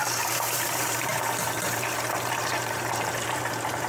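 Hot oil in a deep fryer bubbling and crackling around fried quail breasts as they are lifted out in a wire skimmer, with scattered small pops.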